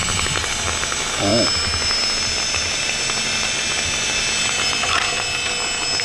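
Bosch electric fuel pump, on its tank hanger and powered outside the tank, running with a steady high whine and a crackle of small clicks throughout. The pump is arcing and shorting out against the hanger, which lacks its rubber isolator.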